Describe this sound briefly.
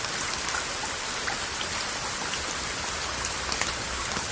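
Steady rain falling on glazed earthenware onggi jars and their lids, a constant hiss with many individual drops ticking sharply on the pottery.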